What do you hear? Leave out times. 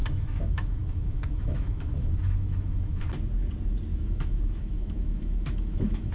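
Steady low rumble of road and engine noise inside the cabin of a van being driven, with scattered light clicks and rattles.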